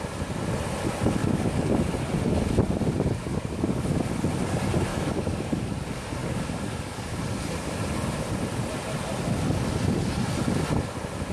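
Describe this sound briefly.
Strong wind buffeting the microphone with a low rumble, over small waves washing in and out on a sandy beach.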